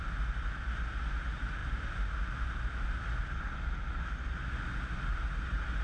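Motorcycle cruising steadily at highway speed: a constant low rumble of wind on the microphone mixed with the engine's drone, unchanging throughout.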